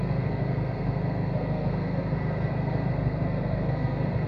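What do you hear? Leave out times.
Car engine idling, a steady low hum heard from inside the cabin.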